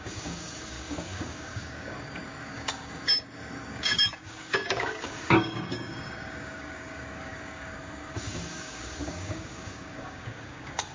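Automatic double-end pipe chamfering machine running: a steady machine hum, two long hisses about half a second and eight and a half seconds in, and a cluster of sharp metal clanks between about two and a half and five and a half seconds in, with another just before the end.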